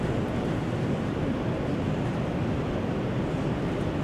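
Steady, even background hiss of room tone, with no speech.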